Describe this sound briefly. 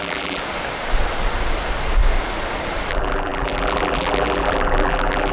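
Steady rushing wind.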